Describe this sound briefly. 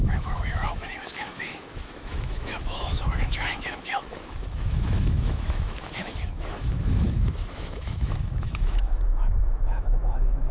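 Hushed, whispered talk between hunters, with wind gusting on the microphone.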